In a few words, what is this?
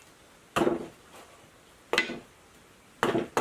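stator rewinding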